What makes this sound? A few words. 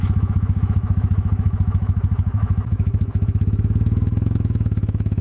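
motorcycle engine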